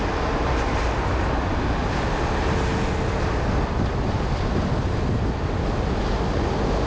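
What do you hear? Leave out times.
Steady low rumble of a Jeep driving on a cleared road: engine and tyre noise mixed with wind buffeting the microphone.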